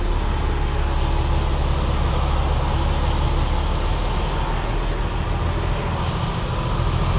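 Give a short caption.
Semi-truck diesel engine running steadily at low speed, heard from inside the cab as the tractor-trailer is slowly maneuvered.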